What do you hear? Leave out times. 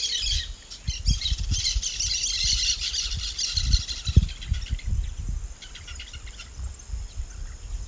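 Birds calling and chirping over a steady, high-pitched insect drone.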